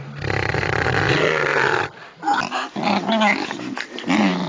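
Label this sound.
dog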